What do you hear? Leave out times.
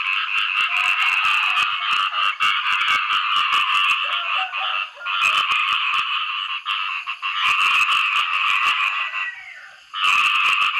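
A chorus of khiat i-mo frogs giving their mating calls after rain: a dense, continuous rapid pulsing that dips briefly a few times.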